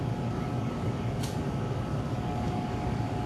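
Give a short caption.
Steady low rumble with a constant hum, the trackside noise of an electrified railway line.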